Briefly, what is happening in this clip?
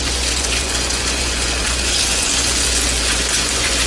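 Chickpeas and red bell pepper sizzling in a frying pan: a steady hiss with scattered small pops, over a steady low hum.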